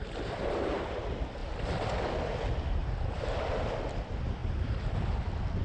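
Strong wind rumbling on the microphone, with waves washing and splashing in three surges about a second and a half apart.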